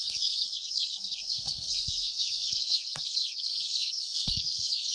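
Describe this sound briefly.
A brooder full of newly hatched chicks peeping together, a dense, continuous chorus of short falling cheeps that is loud throughout.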